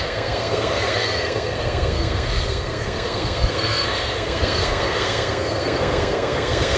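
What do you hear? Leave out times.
Boeing 767-300ER's General Electric CF6-80C2 turbofans running at taxi power as the airliner rolls past close by: a steady jet rumble with a high fan whine.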